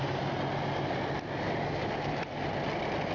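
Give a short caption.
Heavy tracked military vehicles, a T-90 tank among them, driving past close by: a loud, continuous engine drone with steady low tones that dip and rise slightly in pitch as the vehicles go by, over a dense noise of tracks and running gear on the road.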